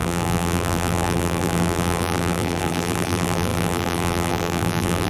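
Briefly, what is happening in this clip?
A Cessna 172N's four-cylinder Lycoming O-320 engine and propeller droning steadily in flight, heard from inside the cabin, with a constant low hum and airflow noise.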